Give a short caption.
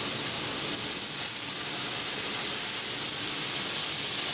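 Bone-in pork chops sizzling steadily as they sear on a hot griddle plate over gas burners.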